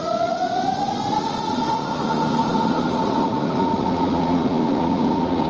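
Berlin S-Bahn electric train pulling away: the traction motors whine, rising in pitch for about the first second and a half and then holding a steady tone, over a growing rumble of wheels on rail.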